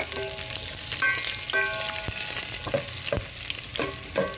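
Sliced ginger and onion sizzling in hot oil while a metal spoon stirs them, knocking and scraping against the pot. The knocks come every half second to a second, several with a short metallic ring.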